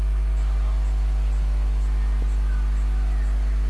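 Steady low electrical hum, mains hum on the recording, with an even hiss over it.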